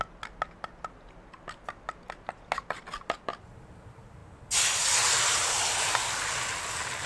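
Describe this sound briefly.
A few knocks and clatters of a pan and bowl.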